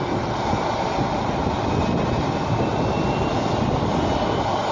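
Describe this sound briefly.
Four jet engines of an Airbus A340 running with a broad rumble.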